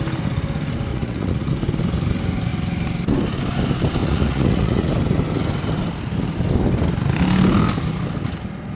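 Scorpa SY 250 F four-stroke trials motorcycle engine running at low revs, with repeated throttle blips that swell and fall back, the loudest about seven and a half seconds in.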